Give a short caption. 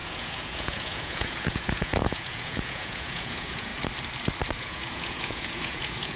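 Model steam train running on layout track, pulling a string of coal hoppers.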